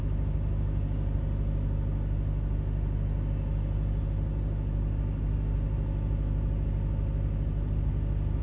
waste disposal site between Berlin Gropiusstadt and airport Schönefeld, near village Großziethen. This site was property of the GDR before 1989, but was used by the city of Berlin (West) based on contract.
Sound of a power generator (a guess).
(Sony PCM D50, DPA4060)
Schönefeld, Germany